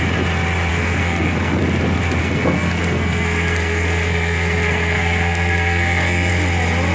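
Motor of a small outrigger passenger boat running steadily under way, a constant low drone that holds one pitch.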